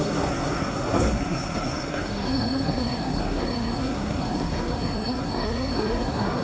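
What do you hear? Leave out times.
Singapore Downtown Line metro train pulling to a stop at an underground platform.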